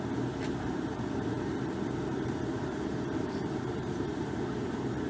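Bombardier Q400 turboprop engine and propeller at taxi power, heard from inside the cabin: a steady drone with a faint steady hum over it.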